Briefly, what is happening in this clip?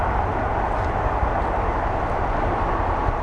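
Military helicopter turbine engines and rotors running on an airfield: a steady, unbroken rumble with a hiss on top.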